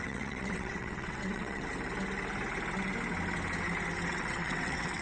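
Diesel engine of a new Massey Ferguson tractor idling steadily.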